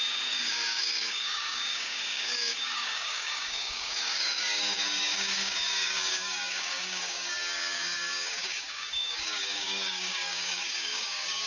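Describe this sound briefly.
Chainsaw cutting wood, its pitch dipping and rising as the chain bites.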